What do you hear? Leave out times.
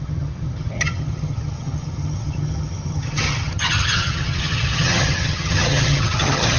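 Suzuki V-Strom 250 motorcycle engine running with a steady low rumble.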